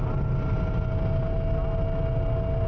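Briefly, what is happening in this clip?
Cabri G2 helicopter cabin noise: a steady low rumble from the piston engine and rotors, with several whining tones that drift slightly in pitch.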